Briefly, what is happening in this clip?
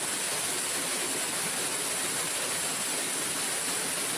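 Steady rush of a shallow, rocky river flowing over stones, with a steady high hiss above it.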